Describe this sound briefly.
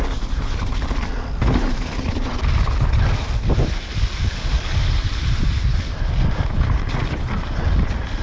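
Downhill mountain bike descending a wet dirt trail: tyres rolling and skidding over dirt and roots, with the bike rattling and knocking over bumps throughout, and wind buffeting the action-camera microphone.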